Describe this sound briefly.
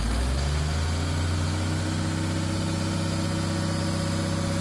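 2004 Cummins ISC 8.3-litre inline-six diesel idling steadily.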